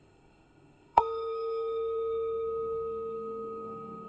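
A singing bowl struck once, about a second in, ringing on with a low tone and several higher overtones that fade slowly.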